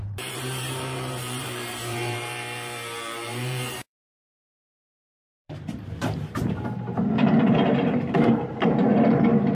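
A sliding barn door rolling along its steel track on wheeled hangers, a rumbling with sharp clicks and knocks, loudest in two knocks near the end. It comes after a steady, evenly pitched whirring sound that stops abruptly, with a moment of dead silence between.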